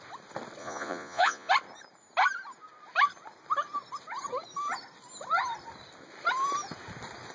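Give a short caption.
Eight-week-old husky puppies yipping and squealing: many short, high squeaks that rise sharply in pitch.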